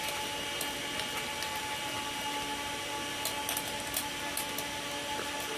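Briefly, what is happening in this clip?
Scattered small metallic clicks and taps as bolts and nuts are fitted through a bicycle's rear sprocket, over a steady mechanical hum.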